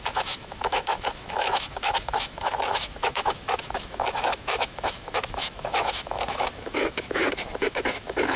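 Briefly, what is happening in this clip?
Close-up pen nib scratching across paper in quick successive strokes of handwriting, with light ticks as the pen touches down.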